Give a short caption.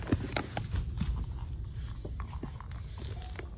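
Irregular scraping, rustling and clicking of handling and movement, as a puppy paws about and the phone is carried.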